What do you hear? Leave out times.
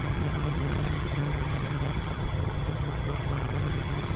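Paccar MX 12.9-litre straight-six diesel of a DAF XF105 tractor unit idling, heard from inside the cab as a steady low rumble.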